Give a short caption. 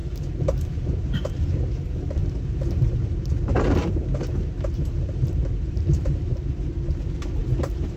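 Car driving on a wet road, heard from inside the cabin: a steady low rumble of engine and tyres with a hiss of wet tarmac, and light scattered ticks and rattles throughout.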